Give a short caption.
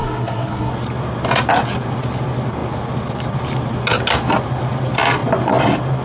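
Sharp taps and knocks on an LED grow-light panel as a burnt-out LED is worked loose for removal: a few scattered clicks.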